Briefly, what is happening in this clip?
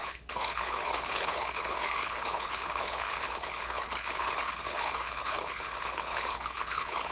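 Heihox hand coffee grinder's steel burrs grinding whole coffee beans on the coarsest setting as the crank is turned.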